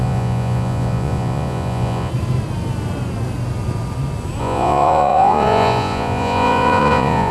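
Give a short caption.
Turnigy 2200KV brushless motor and propeller of a small scratch-built RC parkjet whining in flight.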